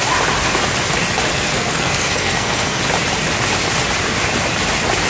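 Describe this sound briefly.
Steady rain falling, with a few faint drips and taps.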